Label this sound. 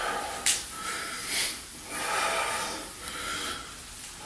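breathing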